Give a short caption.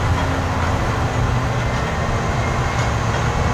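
Diesel engines of heavy mining equipment running: a steady, unbroken low drone.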